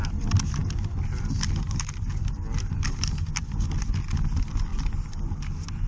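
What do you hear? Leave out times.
A paper map crinkling and rustling in gloved hands, with many short sharp crackles, over a steady low rumble from the motorcycle.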